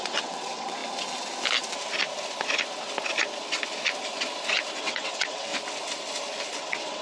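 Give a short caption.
Knife whittling a wooden spoon.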